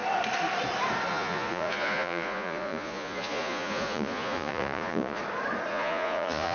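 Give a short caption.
Ice hockey game in an indoor rink: spectators talking throughout, with sharp knocks and slams at intervals as the puck and sticks hit the boards and glass.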